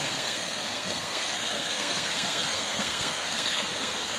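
Fast, turbulent floodwater rushing and churning past the bank: a steady, dense rush of water.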